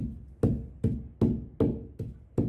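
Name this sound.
mortar and pestle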